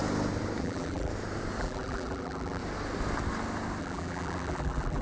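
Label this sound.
boat engine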